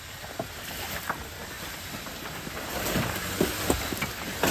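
Jeep Gladiator engine running low and slow as the truck crawls over rocks, with wind buffeting the microphone. Scattered knocks and clunks come through, more of them in the second half.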